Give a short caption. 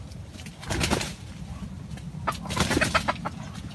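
A rooster calling with short clucks.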